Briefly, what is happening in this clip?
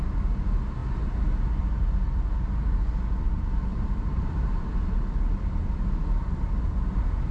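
Car driving along a road: steady low road and engine rumble.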